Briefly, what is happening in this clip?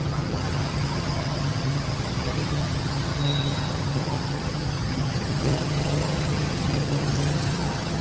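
Steady outdoor background noise: a low, even rumble like distant road traffic, with a steady high-pitched drone above it and a few faint short chirps.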